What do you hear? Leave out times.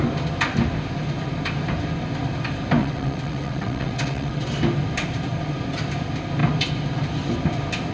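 Miele PT 5136 tumble dryer running: a steady hum from the machine.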